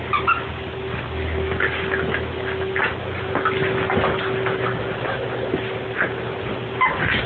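Two pit bull puppies play-fighting over a toy: faint, scattered short squeaks and whines, with light clicks and rustling from their scuffle.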